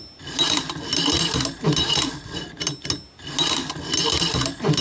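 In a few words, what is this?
stepper motor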